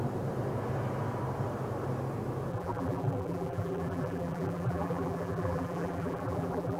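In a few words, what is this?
background noise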